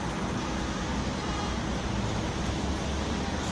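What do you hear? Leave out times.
Steady city street traffic noise: a continuous low rumble with a hiss over it, no single event standing out.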